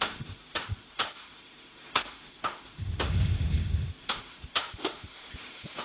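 Pen tip tapping and scratching on a writing surface while numbers are written by hand: a string of irregular sharp ticks, with a short low rumble about two and a half seconds in.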